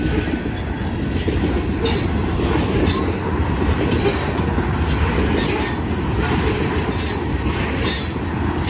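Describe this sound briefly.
Freight train of tank cars and covered hoppers rolling past: a steady rumble of wheels on the rails with irregular clicks and clacks throughout.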